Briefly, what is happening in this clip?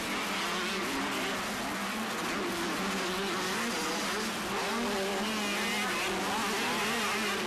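Several motocross dirt bikes racing on a dirt track, their engines loud and revving up and down without a break as the riders work the throttle.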